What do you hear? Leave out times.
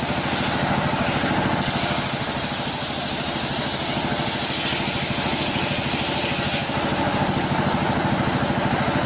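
Engine-driven circular sawmill running and its blade ripping a gempol log into boards, over the steady drone of the engine. A higher hiss from the cut swells and fades several times.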